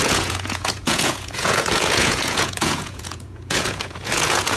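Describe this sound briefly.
Lay's potato chip bags crinkling as they are crammed into a soft suitcase, with several sharp crackles among the rustling.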